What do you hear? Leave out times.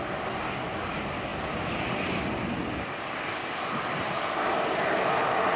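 Airbus A320-111's twin CFM56 jet engines running at low taxi power.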